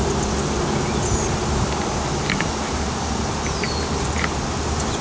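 Swarm of honey bees clustered on a branch, buzzing with a steady hum.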